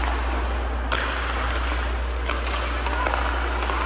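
Ice hockey play: skates scraping on the ice, with several sharp clacks of sticks and puck over a steady low hum.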